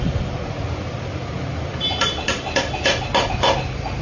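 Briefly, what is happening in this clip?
A hammer strikes a metal tube drift to drive a bearing into the bore of a Royal Enfield Bullet's aluminium crankcase half.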